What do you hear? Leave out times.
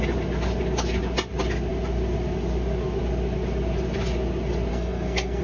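Steady mechanical drone of a food truck kitchen's equipment, with scattered sharp metal clinks of a ladle against a wok during stir-frying over a gas burner.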